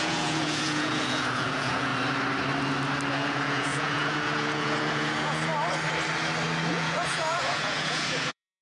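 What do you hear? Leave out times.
Classic Mini race cars' four-cylinder A-series engines running as a pack of cars passes on the circuit: a steady, multi-note engine drone whose pitches shift slowly.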